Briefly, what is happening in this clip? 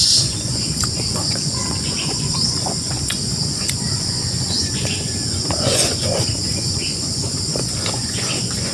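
A steady, high-pitched chorus of insects.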